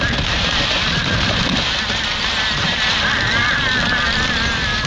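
Child-sized ride-on model tank driving over snow-covered pavement: steady running noise from its drive and tracks, with a wavering whine from about three seconds in and one sharp click about one and a half seconds in.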